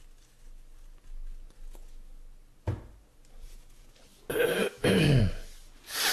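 A man clearing his throat several times in the second half, the loudest a little past the middle, over soft rustling of trading cards being handled.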